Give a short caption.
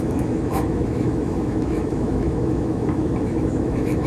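Marker pen scratching over thin cardstock in many short, faint strokes as a drawing is inked, over a low room hum.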